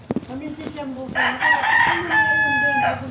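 Rooster crowing once, a loud call of nearly two seconds that ends in a long held note.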